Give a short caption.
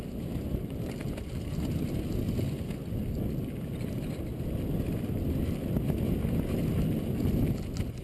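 Wind buffeting a helmet-mounted camera's microphone together with the rumble and rattle of a downhill mountain bike running fast over a rocky dirt trail.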